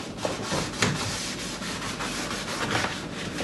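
A sponge rubbing and scrubbing against the plastic inner panel of a fridge door, in faint, irregular strokes.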